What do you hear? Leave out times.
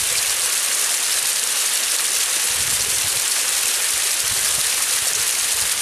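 Small mountain stream rushing and splashing over rocks, a steady, close rush of water.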